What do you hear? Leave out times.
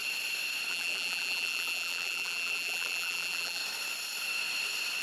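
Military fighter jet engines running at ground idle on the ramp: a steady high-pitched turbine whine over a rushing noise.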